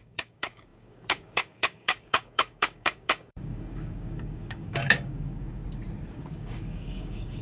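Hand hammer striking a steel strip cut from a circular saw blade, bent around a form to shape the axe's eye: a quick run of sharp ringing blows, about four to five a second, that stops abruptly about three seconds in. After that a steady low hum with a single knock about four and a half seconds in.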